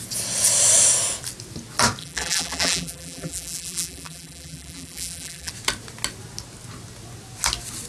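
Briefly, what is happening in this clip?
Scattered clicks, taps and short rustles as craft tools and materials are handled and set down on a glass-topped worktable, among them a hot glue gun and a bamboo stick.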